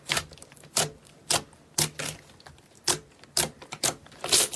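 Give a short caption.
Hands pressing and kneading a glossy slime, its trapped air pockets popping and clicking irregularly.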